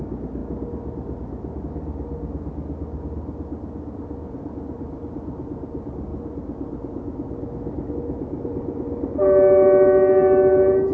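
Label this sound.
diesel locomotive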